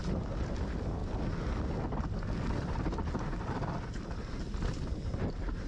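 Wind buffeting the microphone of a camera on a moving mountain bike, a steady low rumble, over the bike's tyres rolling on a dirt woodland trail.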